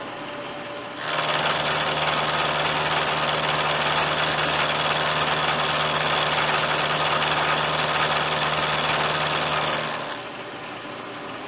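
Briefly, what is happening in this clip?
Vertical milling machine running.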